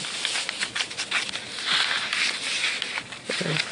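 Paper rustling as hands slide a postcard and move the coffee-dyed paper pages of a handmade junk journal, with many small scattered clicks and taps of card against paper.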